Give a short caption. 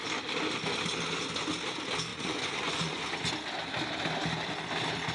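Massey Ferguson 240 tractor's three-cylinder diesel engine running steadily under load, driving a rotavator whose blades churn through dry soil.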